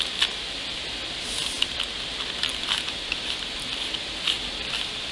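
Plastic 2x2 Rubik's cube being turned by hand: faint, irregular clicks as the layers are twisted, over a steady low hiss.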